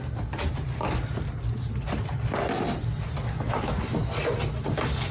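A box cutter slicing through packing tape, then the cardboard flaps of a tall shipping box pried and pulled open, in scattered scrapes and crackles; the loudest tear comes about two and a half seconds in.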